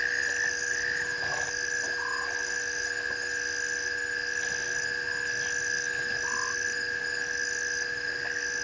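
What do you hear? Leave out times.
Night chorus of frogs and insects.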